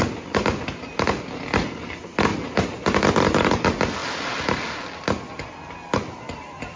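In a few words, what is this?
fireworks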